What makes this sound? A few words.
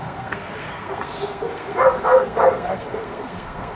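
dog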